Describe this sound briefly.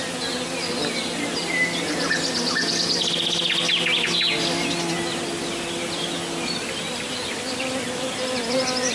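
A flying insect, bee or fly, buzzing with a faint steady hum that drifts slightly in pitch. Birds sing over it.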